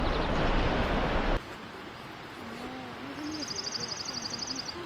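Wind buffeting the microphone, with faint bird chirps over it; it cuts off suddenly about one and a half seconds in. After that, in the quiet, a small songbird sings a rapid high trill lasting about a second and a half.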